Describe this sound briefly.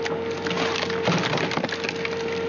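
Skid-steer-mounted Halverson HWP 150 firewood processor working logs.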